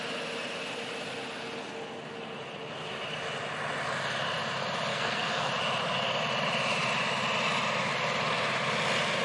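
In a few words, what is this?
tractor engine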